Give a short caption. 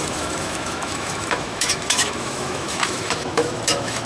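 A metal spatula clicking and scraping against a hot crepe griddle, making scattered sharp clinks in small clusters, over a steady low sizzle.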